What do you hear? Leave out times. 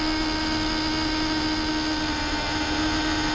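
Traxxas Revo nitro RC truck's small two-stroke glow engine running at high, steady revs: a high-pitched buzzing whine that slowly sinks a little in pitch.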